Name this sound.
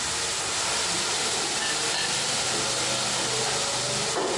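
frying food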